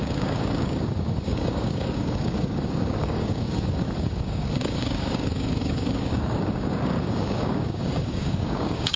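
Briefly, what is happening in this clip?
Dirt bike engine running as the bike is ridden along a trail, its pitch rising and falling with the throttle, picked up by a helmet-mounted camera.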